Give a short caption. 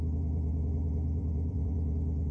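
6.0-litre LS V8 idling steadily after a cold start.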